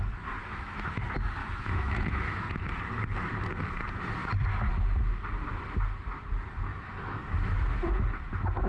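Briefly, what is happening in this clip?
Fire hose water jet spraying with a steady hiss, mixed with indistinct shouting voices and irregular low rumbling knocks.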